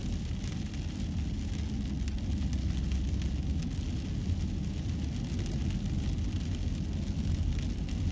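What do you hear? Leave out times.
Steady low rumble of tyres and engine as a car drives along the highway.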